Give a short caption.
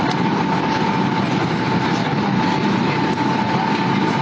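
Airliner cabin noise on the approach to landing: the steady rush of jet engines and airflow heard from inside the cabin.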